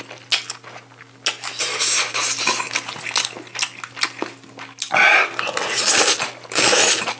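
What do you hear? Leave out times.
Close-miked eating of stir-fried glass noodles (japchae).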